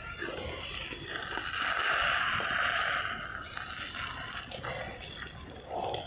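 Beaten egg frying in sesame oil in a small pan: a quiet sizzle and crackle, with a steel spatula scraping at the pan as it lifts the edge of the omelette.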